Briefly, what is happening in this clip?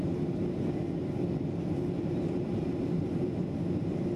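Steady cabin noise inside a Boeing 737-8200 airliner in flight: a low, even rush of airflow and engine drone heard at a window seat.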